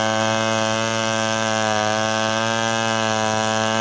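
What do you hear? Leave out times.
Stihl 070 two-stroke chainsaw running at full throttle, ripping lengthwise through a coconut palm trunk.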